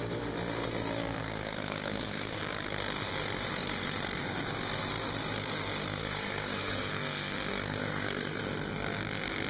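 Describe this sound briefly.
Several racing go-kart engines, Briggs & Stratton Animal single-cylinder four-strokes, running together, their pitch rising and falling as the karts accelerate and lift off around the track.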